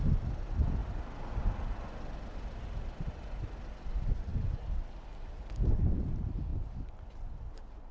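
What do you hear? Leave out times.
Wind buffeting the microphone in irregular low gusts.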